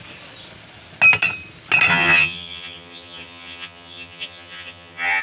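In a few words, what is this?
pot lid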